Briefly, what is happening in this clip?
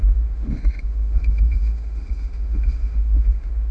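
Alpine slide sled running down its trough-shaped track: a steady low rumble with irregular knocks and rattles as it bumps along.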